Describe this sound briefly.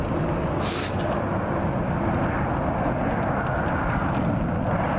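Boeing 737-800 airliner's CFM56-7 jet engines heard during touchdown and landing rollout.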